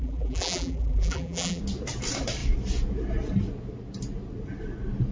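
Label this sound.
clicks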